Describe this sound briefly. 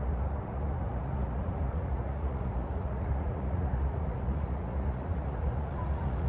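Steady low outdoor rumble, even in level throughout.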